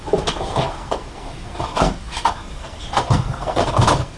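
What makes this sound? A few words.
knocks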